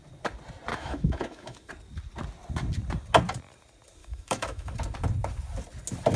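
Wooden pole knocking and scraping against a plastic trash can as a snake coiled on it is lowered inside: irregular clicks and knocks over low rumbling handling noise, the sharpest knocks about three and five and a half seconds in.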